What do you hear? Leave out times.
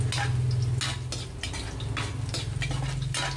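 Shrimp sizzling in a hot steel wok of sautéed garlic, stirred with a metal spatula that scrapes and clanks against the wok many times. A steady low hum runs underneath.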